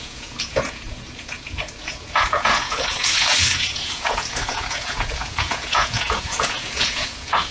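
A spatula stirring and scraping diced onion, sweet peppers and tomato paste around a stainless steel frying pan, over a light sizzle as the paste cooks down. The scrapes come irregularly and are loudest about two to three seconds in.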